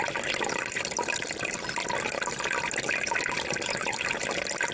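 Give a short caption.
Small forest stream running steadily, a continuous rush of water with many fine splashes and trickles.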